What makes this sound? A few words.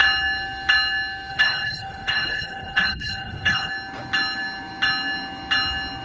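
locomotive bell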